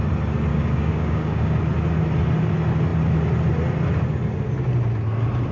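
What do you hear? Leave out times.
Truck engine running with road noise.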